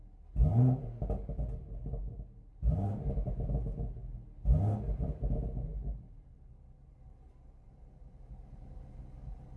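BMW M140i's 3.0-litre turbocharged straight-six on its stock exhaust, heard at the tailpipes, revved three times in quick succession, each rev climbing and falling back. About five and a half seconds in it settles to a steady idle.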